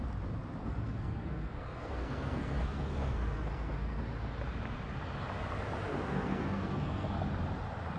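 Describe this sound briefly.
Wind rumbling on the microphone and road noise while riding a bicycle.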